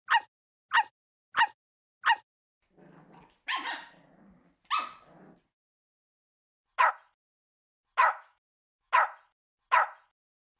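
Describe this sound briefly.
Recorded puppy barks.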